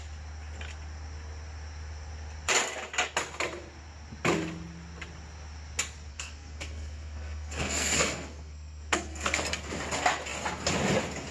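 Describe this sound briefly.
Knocks and clatter of hard items being handled and set down, over a steady low hum.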